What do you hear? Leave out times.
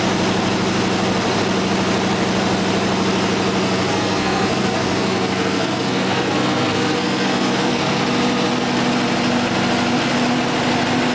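Cadillac 425 cubic-inch V8 engine idling steadily, its speed shifting slightly a couple of times.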